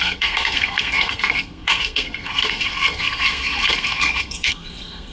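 A metal spoon beating thick seasoned curd in a ceramic bowl: quick, irregular clinks and scrapes against the bowl. The beating stops shortly before the end.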